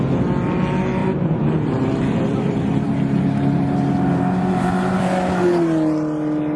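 Several minicafetera race-car engines running hard at racing revs as the cars come to the finish line, their pitches overlapping and shifting. One engine note falls in pitch about five and a half seconds in, as a car passes.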